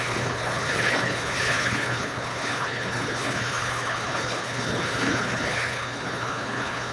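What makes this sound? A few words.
hand dryer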